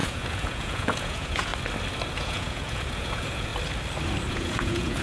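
Wood fire under a spit-roast crackling and hissing steadily, with a few sharp pops; the loudest pop comes near the end.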